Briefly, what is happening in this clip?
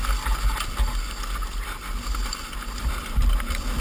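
Mountain bike descending a steep rocky trail: wind rumble on the camera microphone, with tyres crunching over loose rock and the bike and mount rattling and jolting.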